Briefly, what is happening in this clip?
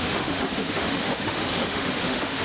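Steady hiss of steam escaping from under and between the coaches of a slowly passing steam-hauled train, with the wheels clicking over the rail joints.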